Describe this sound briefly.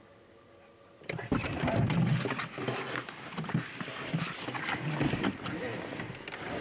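A GMC pickup truck's engine idling.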